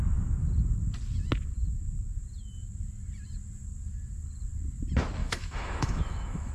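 Two sharp cracks about a third of a second apart, about four and a half seconds in, followed by a rolling echo: a shot on a shooting range. Wind rumbles on the microphone, and small birds chirp faintly.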